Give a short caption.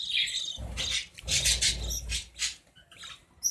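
Budgerigars chirping in quick, short, high-pitched calls in a nest box while the chicks are being fed.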